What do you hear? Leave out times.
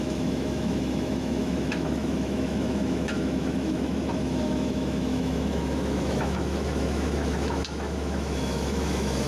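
Komatsu PC130-7 excavator's diesel engine running under load with its hydraulics working the boom and grapple, a steady drone with a few light knocks. The hydraulics are back to normal power after the reducing control valve was cleaned and its O-ring replaced.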